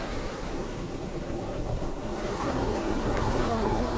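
Surf washing up the beach over the sand, a steady rush of water and foam.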